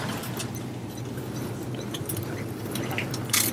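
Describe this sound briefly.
Airliner cabin noise during the landing rollout: a steady low rumble of the aircraft running along the runway, with light clicking and rattling from the cabin.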